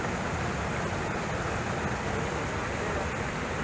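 Shallow mountain stream running fast over rocks and boulders close by, a steady, even rush of water.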